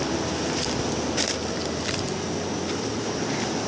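Steady rush of a flooded, fast-flowing river, with a few short sharp clicks about one and one and a half seconds in.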